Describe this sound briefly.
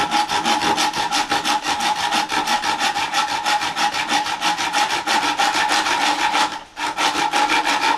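Hand saw cutting wood.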